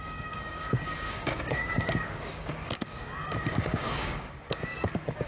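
Keys clicking irregularly on a computer keyboard as a password is typed, with a quick run of keystrokes near the end. Faint, high, drawn-out calls sound behind the clicks in the first half and again around three and a half seconds in.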